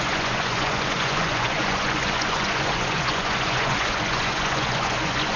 Soundscapes > Urban
A soundwalk around the Diana Memorial Fountain in Hyde Park, London. Water is pumped across a varied surface cut into the granite oval sculpture, flowing fast through narrow channels, splashing over textured surfaces, cascading down steps. Calm ripple sounds, babbling brooks, gushing torrents, turbulent bubbling… Backgrounds sounds include ring-necked parakeets, some low traffic sounds, planes and people talking. Recorded on a Zoom H5 with its standard X/Y capsule.